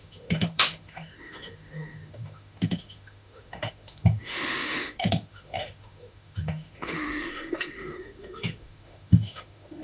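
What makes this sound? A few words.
computer mouse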